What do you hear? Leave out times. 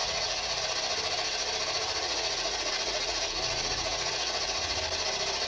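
Ghost-hunting spirit box sweeping through radio frequencies: continuous hissing static with a fast, choppy stutter underneath, played loud enough for the investigators to listen for replies.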